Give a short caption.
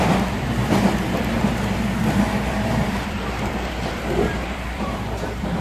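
HO scale model freight cars rolling past on the layout's track: a steady rolling rumble of the wheels with scattered clicks as they cross the rail joints.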